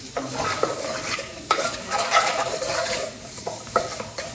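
Wooden spoon stirring diced onion and calabresa sausage sizzling in oil in a metal pot, with a few sharp knocks and scrapes of the spoon against the pot, busiest in the middle.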